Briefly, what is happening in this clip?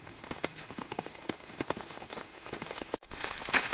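Scattered light taps and ticks.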